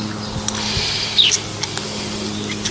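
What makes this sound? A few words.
bird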